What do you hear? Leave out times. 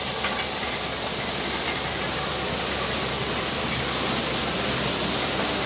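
Tractor-driven corn sheller running steadily under load, a dense rushing hiss of the threshing drum and blower with a low steady engine hum beneath, as maize cobs are fed through.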